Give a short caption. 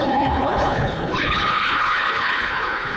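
A crowd of children shouting together in a large hall.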